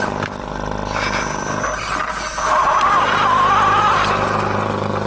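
Motor and gears of a radio-controlled rock crawler running as it drives, with its knobby tyres rolling over gravel, heard from the camera mounted on the vehicle. The motor whine gets louder and wavers in pitch about two and a half seconds in, then settles.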